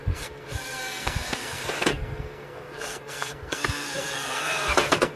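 Cordless drill/driver driving screws into a 2x4 wooden frame, run in two bursts of about one and two seconds. The motor's pitch drops partway through the second run, and there are a few sharp knocks from handling the wood.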